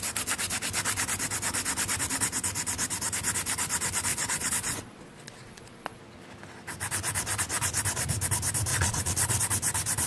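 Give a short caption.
A flat abrasive file is rubbed quickly back and forth over a hardened resin cabochon in a metal bezel. The rasping runs in long spells with a few short breaks. The filing wears the dried nail polish off the raised parts of the design.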